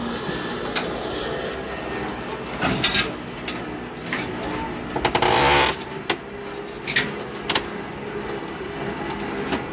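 A flatbed tow truck's engine running steadily while a crash-wrecked SUV is loaded onto its tilted deck, with several sudden metallic knocks and clanks, the loudest about five and a half seconds in.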